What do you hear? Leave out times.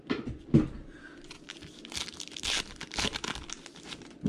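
Paper baseball card pack wrappers (Topps Heritage) being torn open and crinkled by hand, in repeated rustling bursts.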